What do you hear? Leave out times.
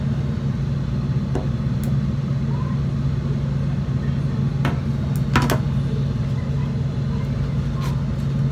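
A steady low hum, with cornstarch being chewed in the mouth.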